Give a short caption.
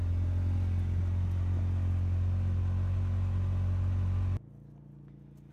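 Side-by-side utility vehicle's engine running as it drives along a dirt track: a loud, steady low drone.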